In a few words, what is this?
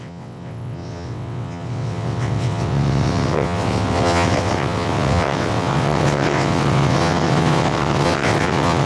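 foil wrapper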